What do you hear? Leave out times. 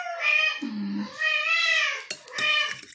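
Very young kitten crying.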